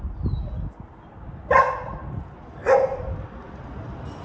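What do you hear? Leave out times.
Dogs barking.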